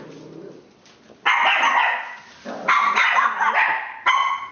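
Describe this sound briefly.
Shih Tzus barking over and over in short loud bursts, excited barking as they play with a toy.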